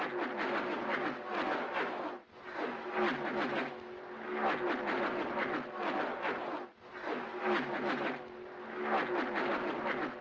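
Midget race car engines revving hard in repeated surges, each lasting about four to five seconds, with dips between them.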